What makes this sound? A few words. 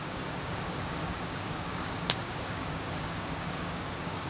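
mug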